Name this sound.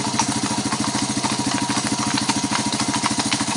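vehicle engine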